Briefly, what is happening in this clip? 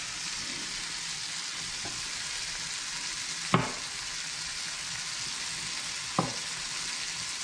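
Chopped tomatoes and onion sizzling steadily in a frying pan. About nine sharp, irregular knocks of a chef's knife on a wooden cutting board come through it as cherry tomatoes are halved.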